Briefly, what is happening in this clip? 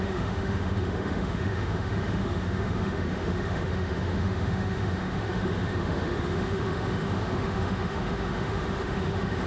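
Helicopter rotor and engine heard from inside the cabin in flight: a loud, steady drone with a thin high whine over it.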